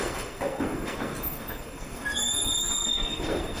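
A few knocks and footsteps around a hallway door, then a high, steady squeak about a second long near the middle.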